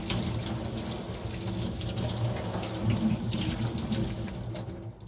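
Kitchen tap running into a stainless steel sink, the water splashing over hands rubbing a sweet potato clean under the stream. The running water fades out near the end.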